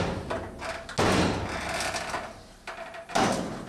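Three sharp knocks on the sheet-metal rear body of a 1928 Ford Model A as it is bumped forward into alignment, the panel ringing briefly after each blow.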